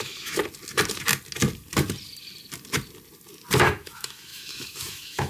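Books being pulled out of and pushed back onto a bookshelf: a run of knocks and thuds, the loudest about three and a half seconds in.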